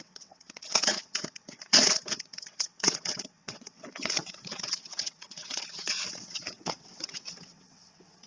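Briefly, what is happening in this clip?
Plastic wrapping being torn open and crinkled off a hardcover book.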